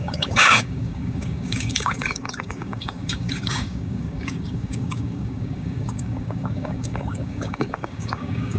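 A dog blowing bubbles in water: wet pops and clicks, with one short loud burst about half a second in.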